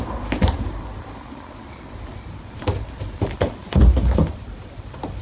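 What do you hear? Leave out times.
A cat's paws pouncing and landing on carpet.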